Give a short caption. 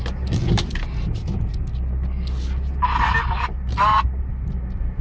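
An off-road 4x4's engine running low and steady, heard inside the cabin as the vehicle crawls down a rocky slope. Frequent knocks and rattles come from the body and tyres going over rocks.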